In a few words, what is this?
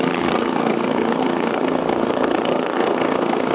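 helicopter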